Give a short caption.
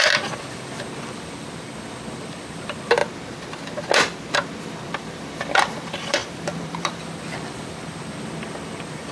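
Hard plastic miniature toy kitchen being handled: scattered clicks and taps as its small parts and cabinet doors are worked.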